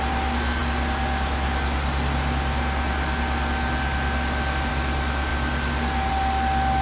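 Steady machinery hum with an even hiss and a few constant tones, the background noise of industrial equipment around a steam autoclave; one tone grows a little stronger about six seconds in.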